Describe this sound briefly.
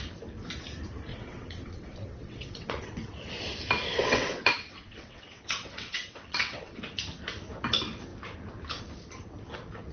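Chopsticks and spoons clinking and scraping against bowls and a pan while noodles are eaten: light, scattered clicks with a few brief louder patches.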